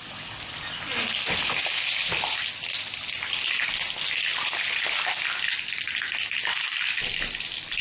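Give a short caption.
A semolina puri deep-frying in hot oil in a steel kadai: a steady sizzle full of small crackles.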